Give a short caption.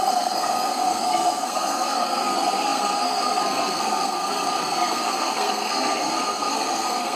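LNER B1 class 4-6-0 steam locomotive 61264 standing at a platform with steam hissing steadily from it.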